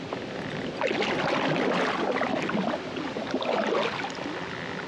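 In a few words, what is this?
kayak paddle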